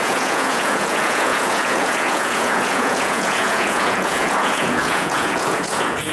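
Audience applauding, steady dense clapping that dies away near the end.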